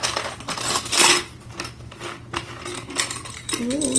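Plastic buttons rattling and clicking against a clear plastic jar as its lid is twisted off and the buttons are handled, with one loud clatter about a second in. A short hummed voice near the end.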